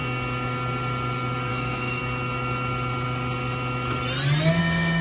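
Mori-Seiki NH5000 DCG machining center's 14,000 RPM spindle running with no tool, a steady whine at 7,500 RPM. A little past four seconds in, the pitch rises quickly as the spindle speeds up toward 10,000 RPM, and it then holds steady, a little louder.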